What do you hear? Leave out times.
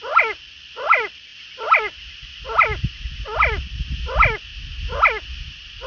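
Male see-see partridge calling.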